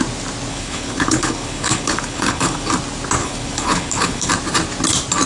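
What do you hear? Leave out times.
Back edge of a scalpel blade scraping dried adhesive off the somewhat oxidized aluminium casting of a Kodak Retina IIIS camera body.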